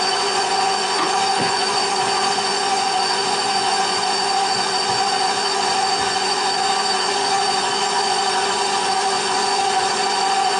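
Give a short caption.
Electric stand mixer running, its beater creaming butter and powdered sugar in a stainless steel bowl.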